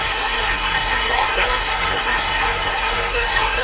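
Semi truck's diesel engine idling: a steady low hum with an even hiss, heard from inside the cab.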